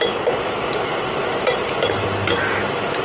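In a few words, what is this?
spatula stirring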